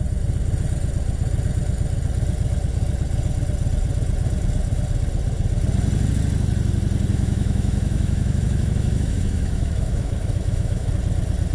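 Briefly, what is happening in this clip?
Harley-Davidson Fat Bob's V-twin engine idling.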